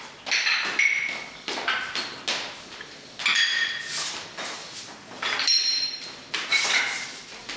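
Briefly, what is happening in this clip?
Boot heels stepping on loose tuned floor tiles.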